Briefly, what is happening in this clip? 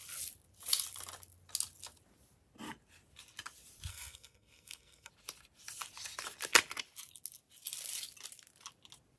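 Hands handling and opening plastic toys and a plastic bottle: irregular scraping, rubbing and rustling with sharp clicks between short pauses.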